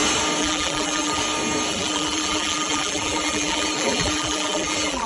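Electric blower running steadily with a constant whine, blowing foaming cleaner through a refrigerator's condenser coil. It is switched off a little after four and a half seconds in, and its whine falls as the motor spins down.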